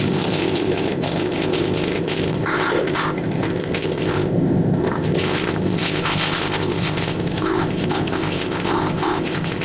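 M&M's candies poured from a crinkling bag onto the metal plate of an open waffle iron, the hard-shelled candies clattering and rattling as they land, with a short lull about four seconds in.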